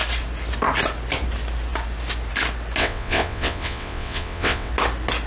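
A deck of tarot cards being shuffled by hand: a quick, irregular run of short card slaps and flicks, a few each second.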